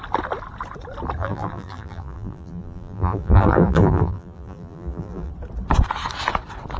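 A small hooked bass splashing at the surface beside a kayak. It is followed by two loud, sudden bumps and rustles of handling against the kayak, one about halfway through and one near the end.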